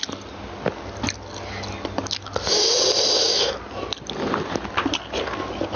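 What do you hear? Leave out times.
Close-up chewing of soft steamed pig skin: wet mouth clicks, smacking and squelching.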